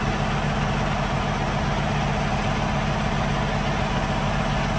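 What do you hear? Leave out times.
Truck engine idling steadily, a low, even hum.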